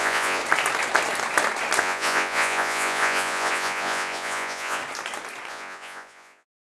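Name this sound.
applause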